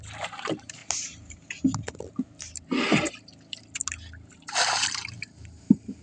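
Water splashing and sloshing against the side of a small outrigger boat in short bursts about every two seconds, as a wet fishing handline is hauled in by hand over the gunwale.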